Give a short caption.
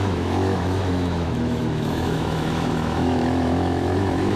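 Taotao ATV's small single-cylinder engine running under way. Its engine note rises and falls as the throttle changes.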